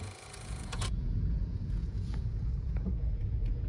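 A car's low, steady road and engine rumble heard from inside the cabin, after about a second of crackly noise at the start.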